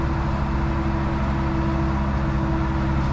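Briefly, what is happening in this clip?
Heavy truck's diesel engine running at a steady cruise, heard from inside the cab with the side window down, over tyre and wind noise.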